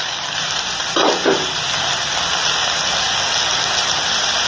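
Chopped vegetables and freshly added red poha (flattened rice) sizzling softly in an oiled pan, a steady hiss. Two quick taps a little over a second in.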